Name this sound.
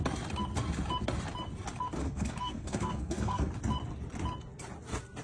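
barcode scanner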